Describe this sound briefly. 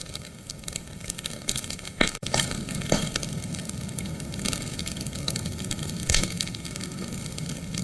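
Wood logs burning in a fireplace: irregular sharp pops and crackles over a steady low rush of flame.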